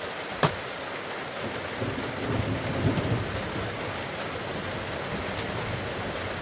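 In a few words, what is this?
debris flow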